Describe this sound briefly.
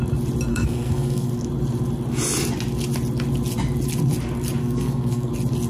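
Hands shaping raw ground beef into patties over a glass mixing bowl: soft squishing and patting of the meat, with a few sharp clinks against the glass, over a steady low hum.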